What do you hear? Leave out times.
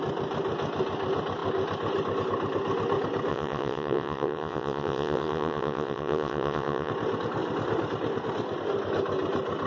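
HMT 2522 tractor's diesel engine running at a steady, even speed, heard close up from the driver's seat as the tractor drives along.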